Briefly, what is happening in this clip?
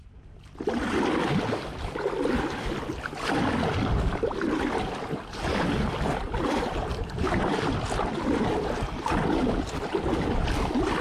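Water sloshing and splashing against a kayak hull on the open sea, with wind buffeting the microphone as a steady rumble.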